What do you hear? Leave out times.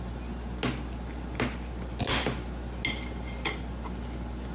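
Eating sounds: about a dozen short, irregular clicks and smacks of mouth and tongue.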